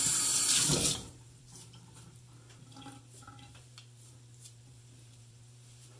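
Water running from a tap into a sink for about a second and a half, then shut off.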